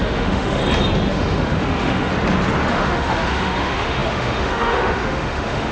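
Steady road traffic noise with a vehicle horn tooting briefly about five seconds in, and voices in the background.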